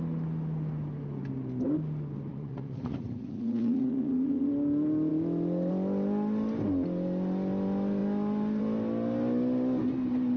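Ferrari 488 GTB's twin-turbo flat-plane-crank V8, tuned and fitted with an aftermarket exhaust, heard from inside the cabin under hard acceleration. The revs climb and the pitch drops sharply at quick dual-clutch gear changes about two, seven and ten seconds in, with a short easing of the engine note just after the first.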